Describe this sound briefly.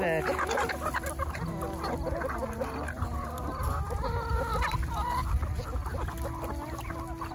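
A large flock of chickens clucking while they feed on tomato skins and cores.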